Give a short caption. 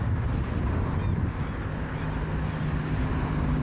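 Outdoor ambience of wind rumbling on the microphone with scattered high bird chirps.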